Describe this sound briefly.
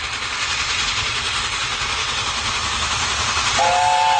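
LNER Peppercorn A1 Pacific steam locomotive 60163 Tornado approaching with a train of coaches.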